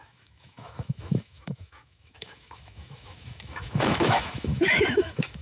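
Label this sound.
dog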